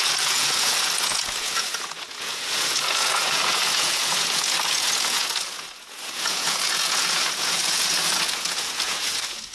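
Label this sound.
ice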